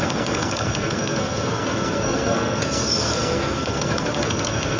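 Steady workshop machinery noise with a thin high whine and irregular sharp clicks.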